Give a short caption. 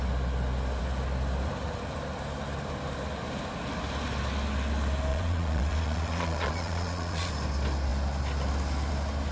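Diesel engine of a Caterpillar tracked excavator running under load while it digs and loads soil into a dump truck. The low engine rumble swells and eases with each dig-and-swing cycle, and there are a few short knocks.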